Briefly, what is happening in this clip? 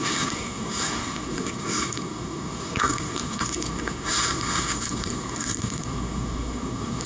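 Small plastic pots of glitter and sequins being opened and tipped out onto white slime: a few sharp plastic clicks and short rustling pours of loose glitter.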